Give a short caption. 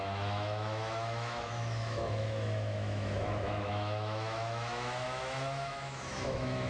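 Mazda RX-7 FD drift car's engine revving on a chassis dyno during tuning.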